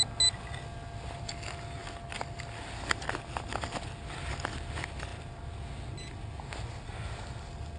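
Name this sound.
metal detector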